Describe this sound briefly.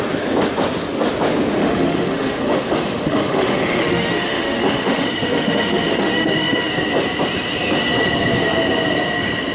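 Metro-North electric commuter train pulling into a station: wheels clacking over rail joints.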